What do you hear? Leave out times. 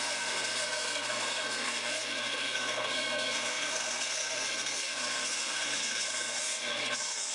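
Delta bandsaw running and cutting half slots into a thin wooden strip.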